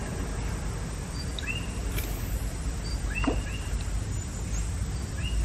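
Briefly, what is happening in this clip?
Outdoor ambience.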